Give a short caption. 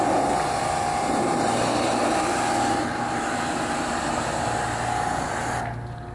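Electric pressure washer running, a steady motor whine under the hiss of the water jet spraying the jet ski's hull.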